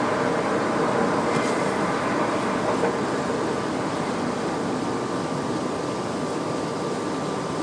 Ponávka, Brno-střed, Česko - Půl na půlnoc
Bylo půl na půlnoc a bylo to krásné